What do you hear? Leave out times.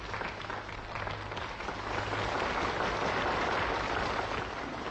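Large crowd applauding steadily.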